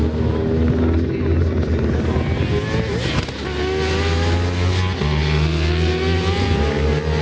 Silverstone Circuit, Towcester, United Kingdom - British Superbikes 2000 ... race one ...
British Superbikes 2000 ... race one ... one point stereo mic to minidisk ...